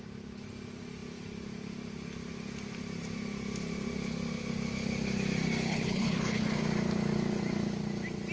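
Engine of a motor vehicle passing on a nearby road, its steady drone rising to its loudest about six seconds in and then fading away. A few short high chirps come near the end.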